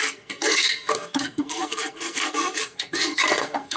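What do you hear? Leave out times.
Metal ladle scraping and knocking against the inside of an aluminium pressure cooker, stirring a thick masala paste as it fries in oil.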